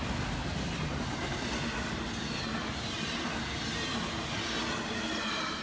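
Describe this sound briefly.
Double-stack intermodal well cars of a freight train rolling past at speed, wheels clattering over the rails with a wavering squeal from the wheels.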